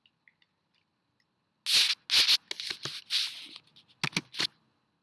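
Paper rustling and crinkling as sheets of printed image and carbon transfer paper are handled, in several loud bursts over about three seconds starting one and a half seconds in, ending in a few short sharp clicks.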